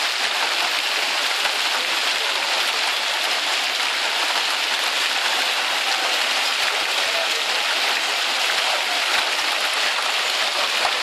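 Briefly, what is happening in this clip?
Golf-ball-sized hail and rain pelting tarmac and parked cars: a loud, steady hiss of countless impacts that never lets up.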